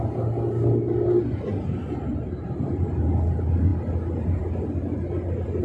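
Car engine and road noise heard from inside the cabin while driving: a steady low drone that drops a little in pitch about one and a half to two and a half seconds in.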